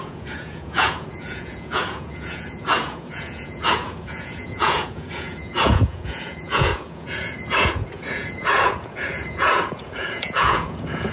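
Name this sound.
breathing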